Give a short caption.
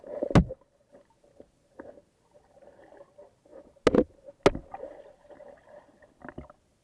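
Muffled underwater sound heard through an action camera's waterproof housing: irregular gurgling rushes of moving water, with a few sharp clicks scattered through.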